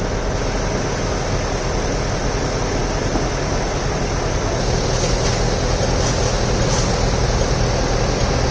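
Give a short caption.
Steady city street noise with a vehicle engine running.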